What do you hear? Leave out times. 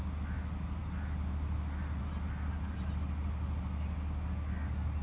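A steady low rumble under faint distant voices, with short high calls repeating in quick runs.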